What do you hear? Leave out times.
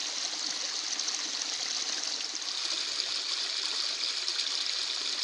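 Small stream rushing over rocks and splashing down little cascades into a pool. A steady water noise whose tone shifts abruptly a few times.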